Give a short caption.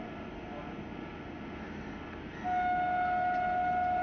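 Ranchi Shatabdi Express locomotive's air horn sounding in long, continuous blasts as the train approaches unseen, over a growing rumble of the train.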